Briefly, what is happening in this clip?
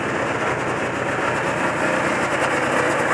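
Yamaha BR 250 Bravo snowmobile's two-stroke engine idling steadily.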